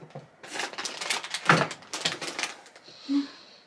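Banana being eaten up close: a dense run of small wet clicks and smacks for about two seconds, then a short breathy puff of air.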